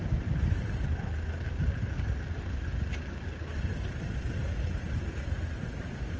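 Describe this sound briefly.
City street traffic: cars and engines running nearby.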